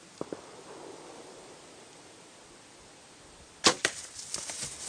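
Bow shot at a whitetail buck: a sudden sharp crack of the bowstring and the arrow hitting, about four seconds in. It is followed by a scatter of thumps and rustling as the deer bolts through the grass. Two faint ticks come near the start.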